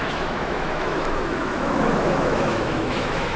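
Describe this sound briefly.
City street traffic: motor vehicles passing one after another.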